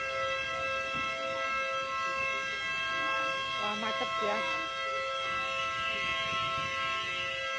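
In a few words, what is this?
car horn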